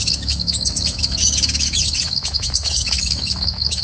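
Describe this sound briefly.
Sunbirds chirping and twittering.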